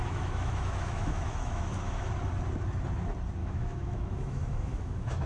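Heavy rotator tow truck's diesel engine running close by, a steady low rumble.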